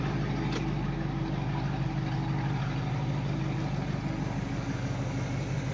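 1967 Chevrolet Camaro's engine idling steadily, with a single sharp click about half a second in.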